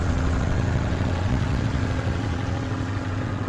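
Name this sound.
tractor engine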